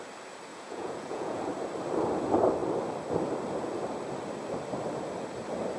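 Thunder rolling from a thunderstorm: a rumble that builds about half a second in, is loudest around the middle, then slowly fades.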